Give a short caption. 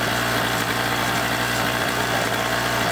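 Storm Cat 800-watt 63cc two-stroke portable generator engine running steadily at a constant speed.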